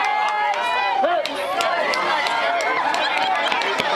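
Many young voices of players and spectators calling out and cheering over one another, some shouts drawn out long, with scattered short sharp sounds among them.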